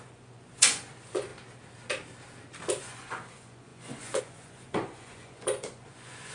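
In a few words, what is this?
air conditioner casing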